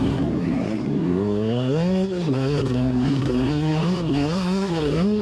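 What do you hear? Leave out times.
KTM 125 SX two-stroke single-cylinder engine being ridden hard, its revs climbing and dropping again and again with throttle and gear changes, with knocks and clatter from the bike over bumps.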